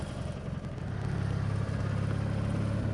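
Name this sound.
ATV engine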